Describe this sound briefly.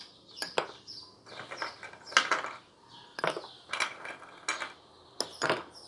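Ice cubes being taken from a ceramic bowl and dropped into a glass of frothed coffee, a dozen or so sharp clinks of ice, spoon, bowl and glass spread irregularly.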